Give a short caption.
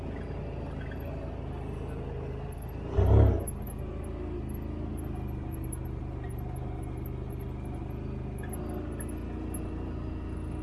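Engine of a small off-road utility vehicle (ATV or side-by-side) running steadily at low speed.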